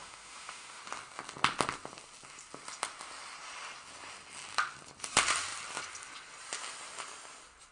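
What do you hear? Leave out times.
Small pieces of sodium metal reacting violently with hot water: a steady sizzling hiss broken by several sharp pops.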